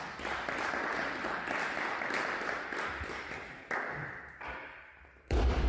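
Spectators clapping in a reverberant sports hall after the point that ends a table tennis game 11-8, fading over about four seconds. A sharp knock comes about three and a half seconds in, and a louder, deep thud near the end.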